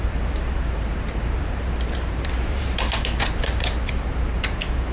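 Computer keyboard typing, faint: a few scattered keystrokes, then a quick run of keys about three seconds in, over a low steady hum.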